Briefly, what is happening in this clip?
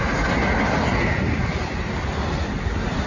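A freight train of curtain-sided, covered and container wagons passing close at speed: a steady noise of wheels on the rails and rushing air.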